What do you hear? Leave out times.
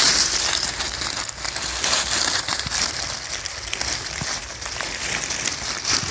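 Dry fallen beech leaves crunching and rustling under footsteps and a hand pushing through them, in uneven bursts.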